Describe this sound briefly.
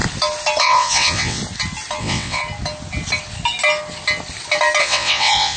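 A sheep's bell clanking irregularly as the flock moves about.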